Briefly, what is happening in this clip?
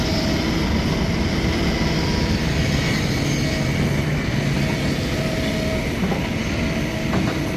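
Hydraulic excavators, among them a Kobelco SK210, working at close range: diesel engines running steadily under load with a steady hydraulic whine over them, and a few light knocks as the buckets handle soil and concrete.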